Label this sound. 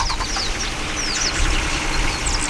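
vehicle engine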